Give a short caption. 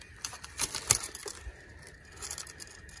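Fingers pulling and tearing at the tough, paper-like silk of a cecropia moth cocoon: faint, irregular crackling and tearing.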